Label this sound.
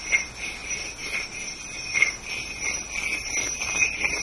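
crystal wands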